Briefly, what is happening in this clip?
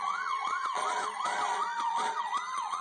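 Sirens of several fire engines sounding together.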